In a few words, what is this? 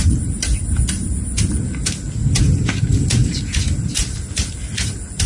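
wind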